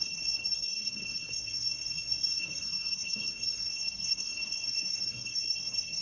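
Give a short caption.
Cicada chorus: a steady, loud, shrill high-pitched whine that holds one pitch without a break.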